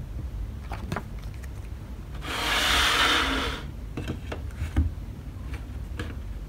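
Paper CD booklet and plastic jewel case being handled: a few light clicks, then a rustling rub of paper sliding across a surface for about a second and a half a little after a third of the way in, then soft taps and clicks of the case.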